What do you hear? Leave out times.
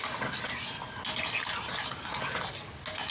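A metal spoon stirring macaroni in a steel pot of hot water that is not yet boiling, with light swishing and a few sharp clinks of the spoon against the pot.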